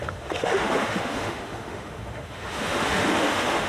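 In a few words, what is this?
sea waves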